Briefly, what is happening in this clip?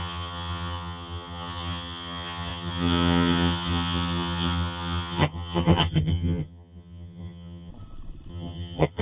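KTM enduro motorcycle engine heard from the bike itself, revs rising and falling continuously as it is ridden along a rough dirt trail.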